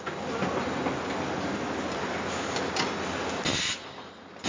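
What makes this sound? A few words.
pneumatic press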